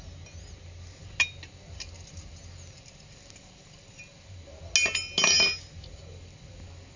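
Metal engine parts clinking and ringing against each other as a crankshaft is handled in an opened engine block. There are a few light ticks, then a loud cluster of ringing clinks about four and a half seconds in, and a quick run of small ticks near the end.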